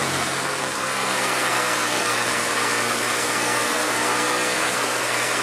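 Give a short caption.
Motorcycle under way on a gravel road: a steady low engine note under a constant rush of wind and road noise.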